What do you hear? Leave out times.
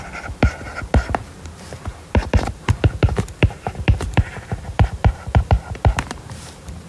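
Stylus tip tapping and scratching on a tablet's glass screen while equations are handwritten: an irregular, quick run of light clicks.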